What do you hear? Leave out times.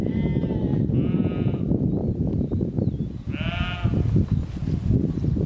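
A large flock of sheep grazing, with several bleats from different animals.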